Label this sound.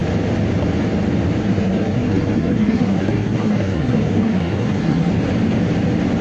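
vehicle interior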